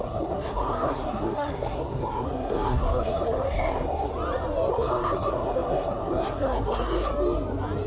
The Sart school, children are playing all around.